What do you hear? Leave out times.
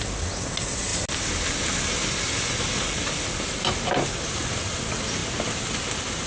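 Metal spoon stirring shredded chicken in a stainless-steel bowl.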